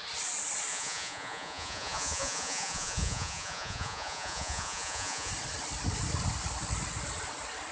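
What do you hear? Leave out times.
Waterfall cascading over rocks.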